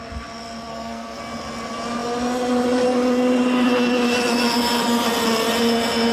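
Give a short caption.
The CMB 26cc two-stroke engine of an RC racing boat, fitted with a tuned header and stinger exhaust, running flat out with a steady high-pitched drone whose pitch wavers slightly.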